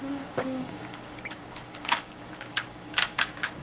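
Scattered light clicks and taps of a boxed nail polish set being handled: small bottles in their plastic tray and the packaging knocking together, a few at a time in the second half.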